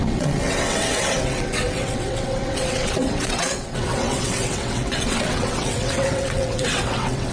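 Chicken pieces in masala sizzling in a large aluminium pot, stirred and scraped with a metal ladle in irregular strokes.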